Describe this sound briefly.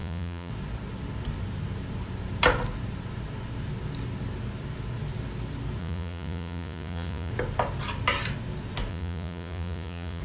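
A few sharp clicks and knocks on a wooden cutting board as raw chicken is skinned by hand beside a kitchen knife.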